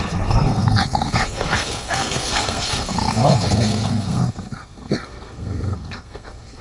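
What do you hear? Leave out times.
Two dogs, an Australian Shepherd and a Rhodesian Ridgeback puppy, growling at each other in rough play.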